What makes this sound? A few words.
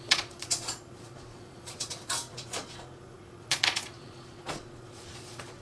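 metal frame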